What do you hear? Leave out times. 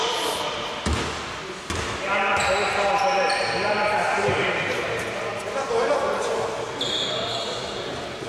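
A basketball bouncing on a wooden gym floor, with players' voices calling out and shouting across a large hall.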